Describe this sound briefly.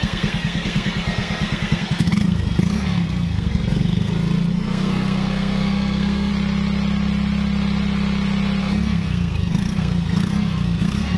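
Automatic scooter's four-stroke engine running through a Suzuki Satria FU four-stroke silencer, with an even pulsing exhaust beat.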